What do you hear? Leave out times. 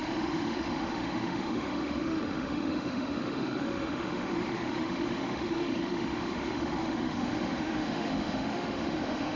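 Steady machine drone that holds one level throughout, strongest in the low-middle range, with no separate knocks or changes.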